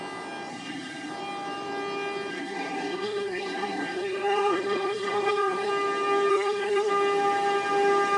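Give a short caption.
A DB Class 186 (Bombardier Traxx) electric locomotive passes close by with a steady whine from its traction equipment, growing louder as it approaches.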